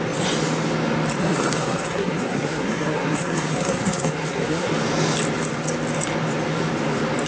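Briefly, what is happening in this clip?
A 5/8 tap is turned by hand with a T-handle tap wrench on a lathe, giving metallic clinks and ticks as the wrench and tap are handled and cut the thread.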